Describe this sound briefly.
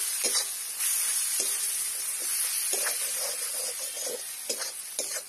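Metal spatula stirring and scraping a thick spice masala around a metal kadai, with irregular scrapes and taps over a steady sizzle of frying oil. The masala is being fried until the raw smell of the spices cooks off.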